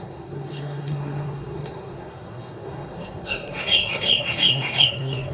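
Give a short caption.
Sharp clicking taps of hand tools against the metal of the milling machine's headstand while it is being aligned, about eight in quick succession.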